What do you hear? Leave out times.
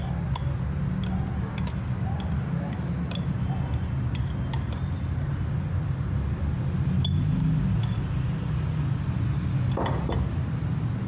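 Light clinks and ticks of a wire whisk and a mixing bowl knocking against a stainless steel bowl while egg-yolk batter is poured into whipped egg whites.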